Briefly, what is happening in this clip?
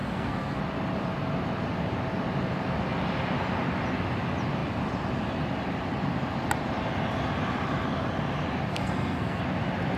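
Airbus A350-900 jet airliner's twin Rolls-Royce Trent XWB turbofans at takeoff thrust, a steady rumble as the aircraft rotates and climbs away.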